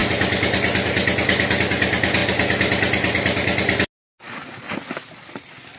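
Engine driving an irrigation tube-well pump, running steadily with a fast, even beat, over the splash of water pouring from the concrete outlet. It cuts off abruptly about three and a half seconds in.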